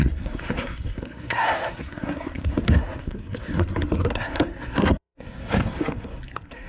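An Australian bass splashing at the surface as it is scooped into a landing net, then the knocks and clatter of the net and fish being brought onto a plastic kayak's deck. The sound cuts out briefly a little past halfway.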